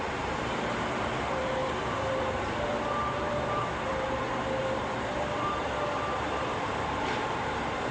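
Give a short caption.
A KiHa 47-series diesel railcar pulls slowly into a station with its diesel engine running at a steady low pulse.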